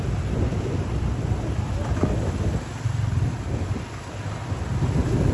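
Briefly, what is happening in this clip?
Wind buffeting the microphone of a rider on a moving motorbike.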